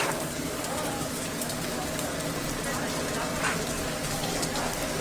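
Mung bean pancakes (bindaetteok) frying in hot oil on a flat griddle: a steady sizzle with occasional sharp pops of spattering oil.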